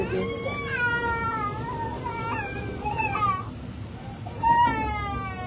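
A young child crying in several drawn-out, high-pitched wails that rise and fall.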